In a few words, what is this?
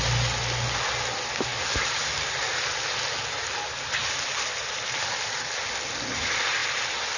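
frying food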